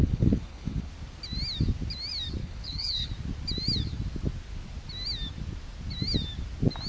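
A bird calling: a short, high note that rises then falls, repeated over and over from about one and a half seconds in. Under it are low rumbles and thuds on the microphone, loudest near the start.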